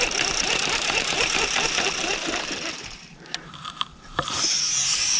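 Fishing reel spinning with a fine, fast mechanical whir for about four seconds, then again briefly near the end.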